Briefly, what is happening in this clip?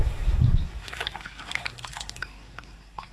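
Water sloshing and splashing in a shallow muddy stream, in irregular bursts with quieter gaps between.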